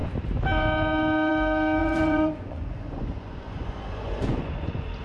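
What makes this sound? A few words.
vehicle horn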